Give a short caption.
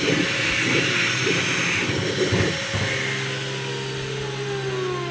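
3D printer running a high-speed print, its part-cooling fan hissing over busy motor noise.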